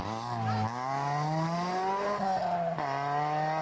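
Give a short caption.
Rally car engine, an Opel Kadett hatchback, revving hard as it accelerates out of a bend.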